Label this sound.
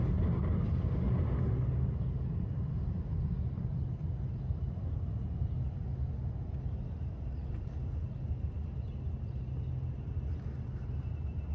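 train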